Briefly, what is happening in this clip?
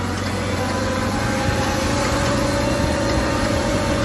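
Forklift engine running steadily under way.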